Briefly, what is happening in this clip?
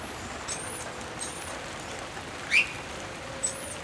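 Noisy miner alarm calls in steady rain.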